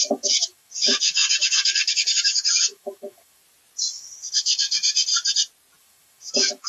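Charcoal scratching on paper in quick back-and-forth shading strokes, about eight a second, in bursts of one to two seconds with short pauses between them. A few soft knocks of the hand against the drawing board come in between.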